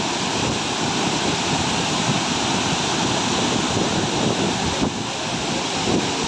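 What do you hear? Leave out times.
Waterfall: a steady rush of white water pouring and splashing over rock.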